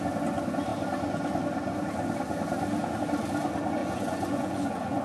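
Steady drone of the car ferry's engines under way, mixed with wind buffeting the camera's unshielded built-in microphone.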